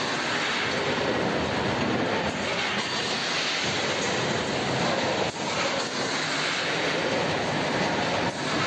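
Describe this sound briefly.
Snack packaging machine running.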